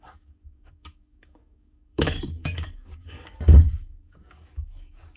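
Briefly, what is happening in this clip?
Hand work on a Bosch GSH4 demolition hammer being put back together: scattered clicks, knocks and rubbing of plastic and metal parts.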